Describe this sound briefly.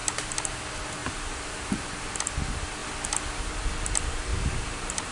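Scattered clicks of a computer mouse and keyboard, about a dozen spread irregularly.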